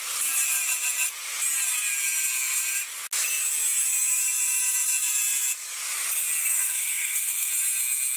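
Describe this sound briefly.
Angle grinder with an abrasive disc grinding a steel spanner into a knife blade: a steady, high-pitched grinding whine whose pitch shifts as the disc bites.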